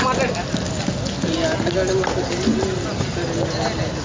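Live kabaddi match sound: shouting voices, one of them holding a steady, repeated call like a raider's "kabaddi" chant, with a few sharp slaps or claps. The sharpest slap comes a little past halfway.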